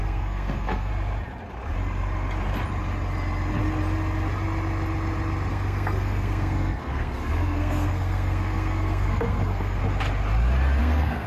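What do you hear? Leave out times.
Garbage truck running, its engine note stepping up and down several times, with a few sharp knocks along the way.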